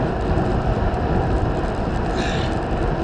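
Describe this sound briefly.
Steady wind noise on the microphone and tyre roar from a mountain bike descending a paved road at speed.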